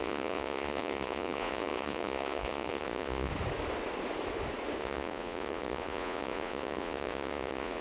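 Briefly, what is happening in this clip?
Steady rushing of flowing water, a stream or river current running on without a break.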